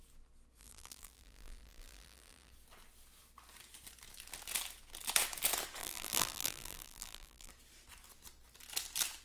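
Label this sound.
foil wrapper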